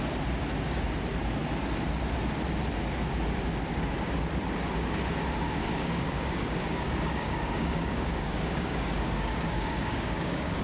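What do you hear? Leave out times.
Go-karts racing around an indoor track: a loud, steady din of kart engines with no break, with faint rising and falling engine notes in it.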